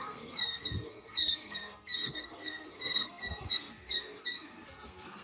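Rapid high-pitched peeping from small animals, two or three short falling chirps a second, dying away about four and a half seconds in, with a few soft knocks from handling.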